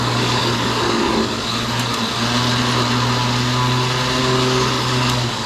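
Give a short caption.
Electric trailer winch running under load as it pulls a log onto the trailer deck, its pitch wavering with the strain.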